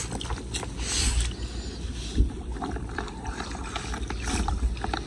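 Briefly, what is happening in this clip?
A hand sweeping and scooping through shallow floodwater over a clogged drain: irregular splashing and swishing of water, with scattered crackles and clicks of wet leaves and twigs being pulled away, over a steady low rumble.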